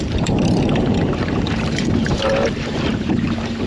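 Wind buffeting the microphone on an open bass boat, strongest in the first second and a half, under a faint steady hum. A sharp click comes about half a second in.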